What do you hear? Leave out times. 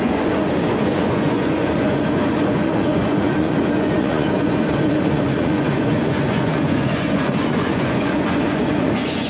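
Two loaded freight trains passing each other on adjacent tracks: steel flatcars carrying steel coils and covered hoppers rolling by, their steel wheels clattering steadily over the rails. A steady droning tone runs underneath.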